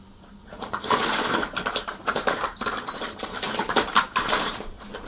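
A comb rasping through long hair in rapid, scratchy strokes, starting about half a second in and stopping just before the end.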